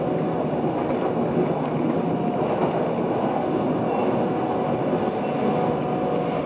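Stadler GTW 2/6 railcar running along the track, heard from inside the passenger compartment: a steady rumble from the wheels and running gear, with a faint steady whine.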